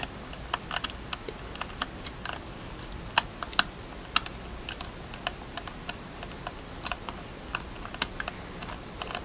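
Small, irregular clicks and ticks of a precision Phillips screwdriver and screws against the metal mounting bracket of a solid-state drive, as the screws are driven back in.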